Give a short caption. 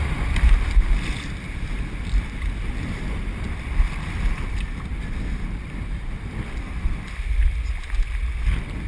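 Wind buffeting an action camera's microphone.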